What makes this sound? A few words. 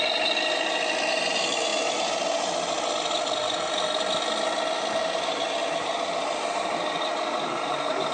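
RC truck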